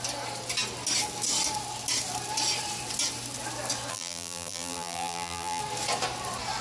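Meat strips sizzling on a hot flat-top griddle, with repeated sharp clicks and scrapes of metal tongs tapping and turning the pieces.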